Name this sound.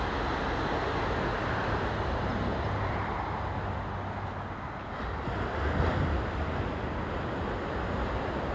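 traffic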